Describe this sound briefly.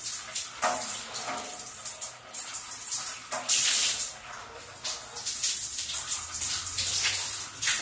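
Handheld shower head spraying water onto a glass shower enclosure to rinse it, the hiss of the spray swelling and fading as it is swept over the glass.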